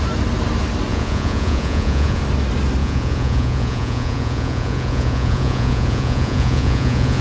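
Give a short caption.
A vehicle's engine running under load with steady road noise, heard from inside the vehicle as it climbs a winding hill road.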